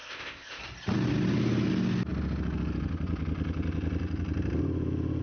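Ducati Panigale V4 S's V4 engine: a loud rev about half a second in, lasting about a second, then it settles into a steady idle.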